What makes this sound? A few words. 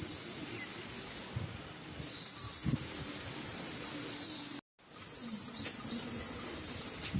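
insects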